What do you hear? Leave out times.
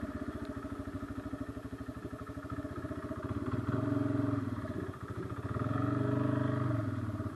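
Kawasaki Brute Force 300 ATV's single-cylinder engine running as the quad is ridden along a trail.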